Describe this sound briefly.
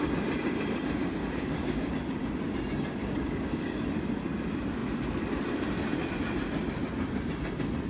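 Union Pacific freight train's cars rolling past in a steady, continuous rumble, with wheels clattering over the rails.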